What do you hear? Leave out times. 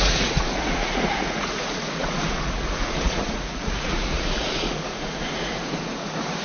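Wind buffeting the microphone over a steady wash of small waves on a loch shore.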